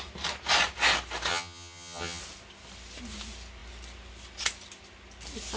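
Scissors cutting along the edge of a large vinyl wall-decal sheet and its backing paper: a quick run of snips in the first second and a half, then quieter rustling of the sheet on a wooden table, with one sharp click about three quarters of the way through.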